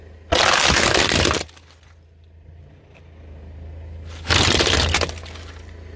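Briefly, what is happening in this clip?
A car tyre crushing a series of objects such as bell peppers, plastic toy vehicles and a coconut.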